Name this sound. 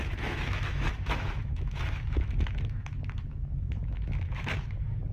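plastic bag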